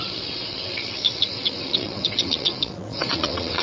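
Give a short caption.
Grey squirrel making quick, sharp clicks in irregular short clusters over a steady outdoor hiss.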